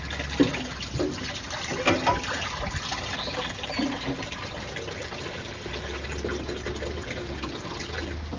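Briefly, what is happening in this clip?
Water running from a tap into a sink while dishes are washed by hand, with a few light clinks of crockery.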